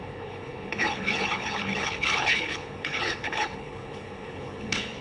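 Melting butter being rubbed and scraped across a hot flat griddle pan with a utensil: a run of scraping strokes from about a second in until nearly four seconds, with a sharp tap at the start of the strokes and another near the end. A steady hum runs underneath.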